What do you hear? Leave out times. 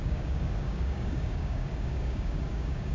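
1956 Chevrolet 150 driving at a steady speed, heard from inside the cabin: an even, low engine and road noise with no change in pace.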